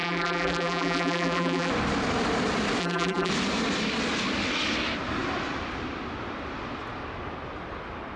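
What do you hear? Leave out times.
Jet airliner noise.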